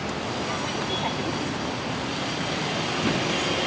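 Steady city street noise: road traffic running continuously with a faint background of voices.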